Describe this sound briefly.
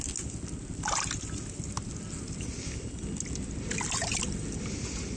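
Shallow water sloshing and trickling as a hand works through it towards a fish, with a few brief splashes scattered through it.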